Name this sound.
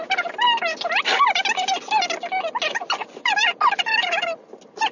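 scissors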